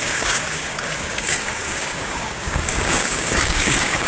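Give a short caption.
Grass and weed stems rustling and scraping against a handheld camera as it is pushed through streamside vegetation, with irregular crackles and a few handling knocks.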